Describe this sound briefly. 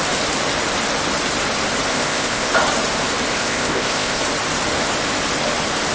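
Steady rain falling, an even hiss with occasional slightly louder drops or splashes.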